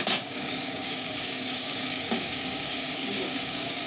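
Rice and yakisoba noodles with cabbage frying in a pan with a steady sizzle while being stirred with a plastic spoon. The spoon knocks against the pan three times in quick succession at the start and once more about two seconds in.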